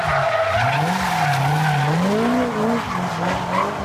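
Chevrolet Corvette C6's V8 revving up and down repeatedly as it drifts, with its rear tyres skidding and squealing on the asphalt.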